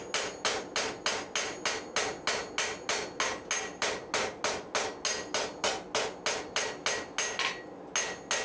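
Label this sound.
hammer on anvil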